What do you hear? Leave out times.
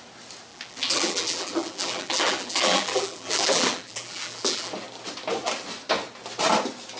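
Irregular knocks, clunks and clatter of car body parts being worked loose and handled: about a dozen sharp hits spread unevenly, some louder than others.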